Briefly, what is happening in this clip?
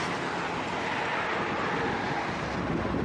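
Road traffic passing close by: trucks, cars and motorcycles.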